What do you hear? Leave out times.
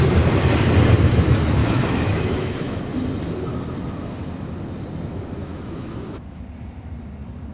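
Double-stack container freight train rolling past: steady clatter of wheels on the rails with some high wheel squeal.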